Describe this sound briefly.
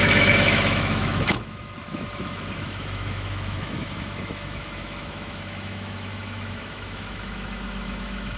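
Hyundai Robex 235 LCR-9 excavator's diesel engine idling steadily.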